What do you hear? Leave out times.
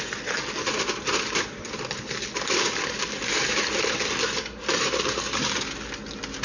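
Aluminium foil crinkling and rustling as it is peeled off the top of a pot.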